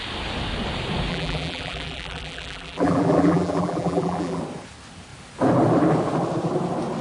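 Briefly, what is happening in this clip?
Thunderstorm: thunder rumbling over steady rain, with gusting wind in the microphone.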